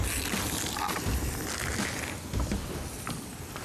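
Bratwurst frying in oil in a small pan, sizzling steadily with scattered small pops.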